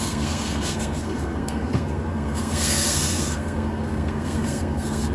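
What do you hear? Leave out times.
Yellow legal-pad paper rustling as the pages are lifted and folded back.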